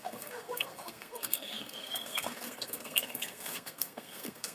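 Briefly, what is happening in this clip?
Close-up eating sounds: wet chewing and lip smacking, with fingers picking food from a steel bowl, making a steady run of small clicks and smacks.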